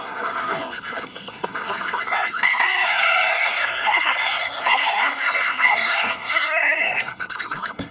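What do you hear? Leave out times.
Chickens calling.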